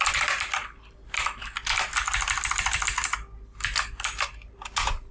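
Typing on a computer keyboard: short runs of keystrokes with brief pauses between, the longest run a little past the middle.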